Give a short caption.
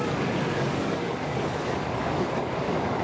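The Argo Jati express passes close by on a steel truss railway bridge.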